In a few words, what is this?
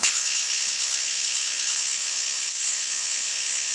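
TIG welder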